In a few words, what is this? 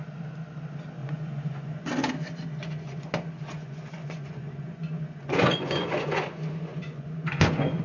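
spoon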